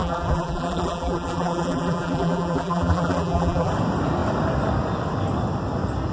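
Steady road-traffic noise, an even rush of passing vehicles with no single engine standing out.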